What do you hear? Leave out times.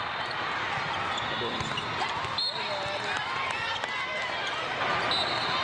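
Volleyball play in a large echoing hall: balls being struck and bouncing, sneakers squeaking on the court surface in short high chirps, and a steady din of players' and spectators' voices.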